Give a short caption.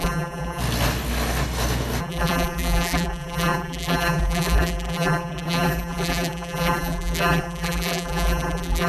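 An 80-year-old copying machine hollowing the inside of a wooden clog from fresh poplar: a steady motor hum with the cutter clattering rapidly through the wood.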